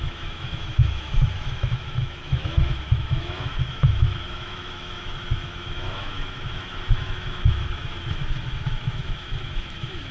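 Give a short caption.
Small 50-70cc youth racing quad's engine running hard, its pitch dipping and rising a few times as the rider works through the turns, under heavy wind buffeting on the microphone.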